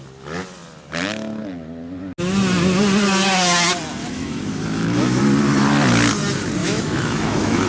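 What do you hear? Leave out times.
Motocross bike engines revving hard on a dirt track, the pitch climbing and dropping again and again through gear changes and throttle-offs as the bikes pass. The sound cuts abruptly several times between passes.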